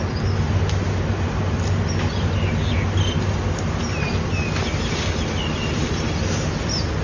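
Scattered short, high bird chirps over a steady low hum, with a few faint clicks.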